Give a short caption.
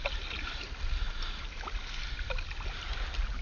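A small boat being paddled: paddle strokes in the water with small splashes and drips, over a steady low rumble.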